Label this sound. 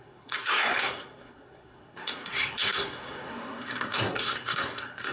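ratchet wrench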